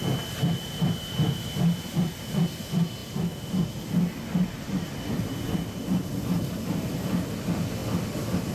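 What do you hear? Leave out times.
C58 steam locomotive working slowly uphill.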